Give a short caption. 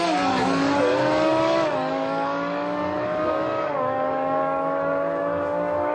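Audi R8 V10 and Lamborghini Aventador V12 accelerating flat out from a standing start in a drag race.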